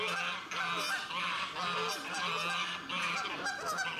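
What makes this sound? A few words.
goose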